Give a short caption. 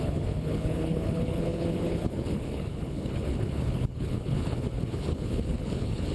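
Motorcycle engine running at road speed under heavy wind rush on the microphone.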